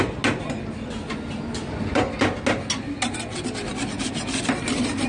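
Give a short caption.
Steel spatulas chopping and scraping on the frozen steel plate of a rolled ice cream counter. Sharp metal clinks come in quick runs.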